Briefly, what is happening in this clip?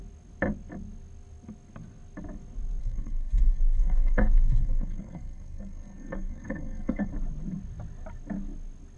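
General sound of a small fishing boat drifting at sea.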